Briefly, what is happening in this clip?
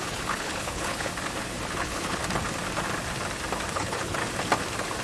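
Steady rain through a thunderstorm, with thunder rumbling.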